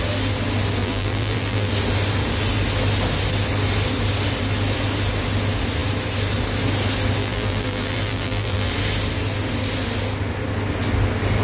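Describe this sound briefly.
LPH-80 air spray gun hissing steadily as it sprays clear coat over base coat on a car bumper.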